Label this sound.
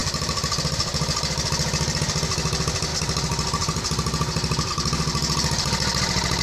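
motorcycle engine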